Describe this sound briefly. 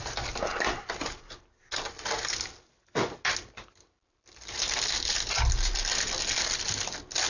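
Sports-card box and packs being opened by hand: scattered small knocks and clicks of cardboard and cards.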